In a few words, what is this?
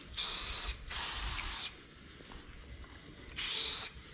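spray can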